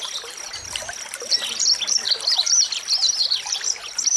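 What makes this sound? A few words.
songbird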